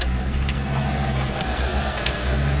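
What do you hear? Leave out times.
Land Rover Discovery 2 Td5 five-cylinder turbodiesel engine running with a steady drone, heard from inside the cabin while driving over a rough rocky track.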